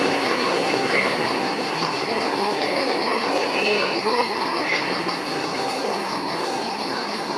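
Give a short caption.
A steady chorus of insects trilling, a rapid pulsing high whirr over a constant background hiss.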